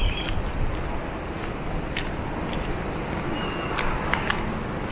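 Wind rumbling on the microphone over the steady wash of surf on a seashore, with a few brief high chirps in the middle.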